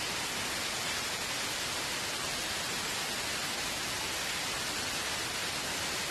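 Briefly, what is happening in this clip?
Compressed air blasting out of an electric locomotive's main reservoir drain valve.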